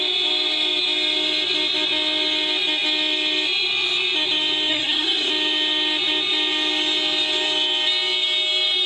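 Many taxi car horns held down together in protest, sounding as one long, unbroken chord of several overlapping pitches.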